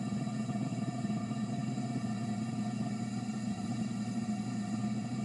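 Propane-air burner firing steadily in a homemade turbine combustion chamber: a loud, even roar with a constant hum under it.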